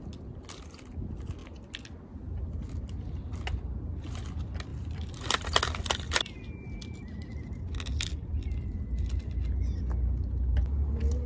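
Irregular clicks and rustling from handling a plastic fishing-tackle case as it is opened and a rig is lifted out, over a low steady rumble that grows toward the end.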